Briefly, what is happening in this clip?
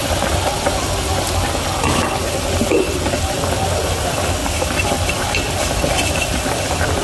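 Soup boiling in a covered pot on a stove: a steady low bubbling.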